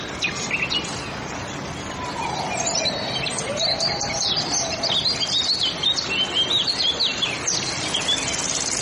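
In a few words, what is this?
birds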